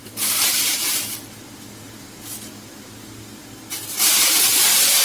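Thin plastic bag crinkling as hands handle it: a short burst about half a second in, then a louder, longer stretch from about four seconds in, over a low steady hum.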